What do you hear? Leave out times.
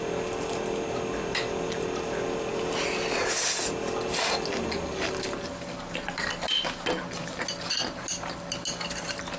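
Spoon clinking and scraping against ceramic bowls: scattered light taps.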